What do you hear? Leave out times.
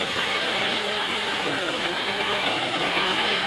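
Hot frying oil bubbling and sizzling steadily around a whole turkey submerged in a deep-fryer pot; the moisture from the bird makes the oil boil up.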